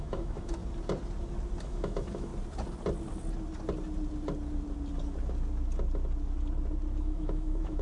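Chevrolet Niva driving over a rough grass track, heard from inside the cabin: a steady engine drone and rumble, with frequent short knocks and rattles from the body and loose cargo in the back.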